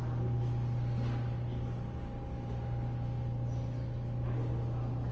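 Steady low machinery hum with two faint steady higher tones, from the berthed high-speed ferry Ocean Arrow's engines and on-board machinery.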